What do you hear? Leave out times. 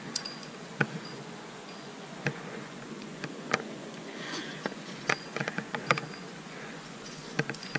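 Scattered light clicks and scrapes of climbing gear being handled.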